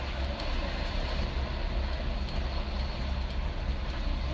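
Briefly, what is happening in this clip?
Steady rumble and hiss of a passenger train running, heard from inside the carriage.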